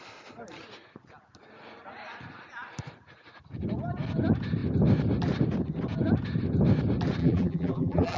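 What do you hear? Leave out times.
Heavy wind buffeting and rumbling on a body-worn camera's microphone while the wearer runs.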